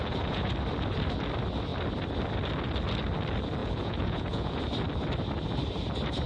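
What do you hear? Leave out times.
Loud, steady wind rush and rail running noise at the open window of a moving passenger coach.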